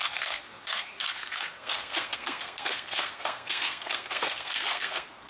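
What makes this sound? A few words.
toy blaster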